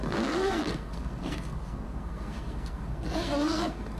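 Zip on the front pocket of a Hugo Boss cow-leather laptop bag being pulled, in two short zips. One comes about a second in and the other near the end, each about half a second long with a pitch that sweeps up and back down.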